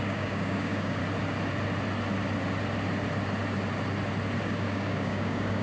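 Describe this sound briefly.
Asphalt paver's diesel engine running with a steady low hum.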